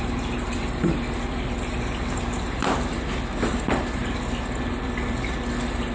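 Aquarium water running and trickling steadily with a faint low hum, broken by three short clicks about one, three and four seconds in.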